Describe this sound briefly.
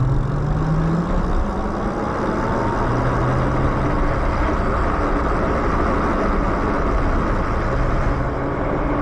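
Lyric Graffiti e-bike riding fast on pavement: steady wind and tyre noise with the electric motor's whine underneath.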